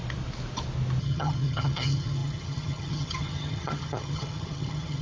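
Scattered light clicks and taps of a screwdriver and fingers on the plastic body of an Autotrol 255 water-softener control valve while its cover screws are snugged down, over a low steady hum.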